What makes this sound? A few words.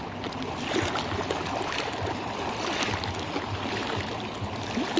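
waves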